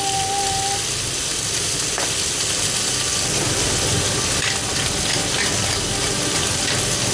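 Onion wedges and sausages sizzling steadily as they fry in a frying pan, with a few sharp clicks between about four and a half and six and a half seconds in.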